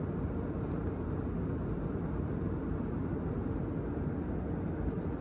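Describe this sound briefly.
Steady cabin noise of an Airbus A320-200 airliner in flight: a constant low rush of engines and airflow heard from a passenger seat.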